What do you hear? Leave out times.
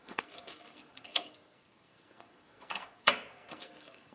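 A few light clicks and knocks.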